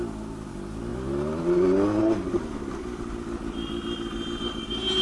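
Motorcycle engine pulling away, its note rising steadily for about two seconds, then dropping at a gear change and running on evenly. A steady high tone joins about three and a half seconds in.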